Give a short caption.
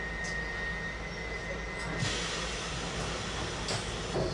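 Inside the cab of a Docklands Light Railway train.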